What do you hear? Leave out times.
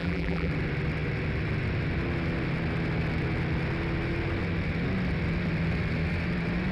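A small radio-controlled aircraft's motor and propellers, very loud right at the onboard camera's microphone.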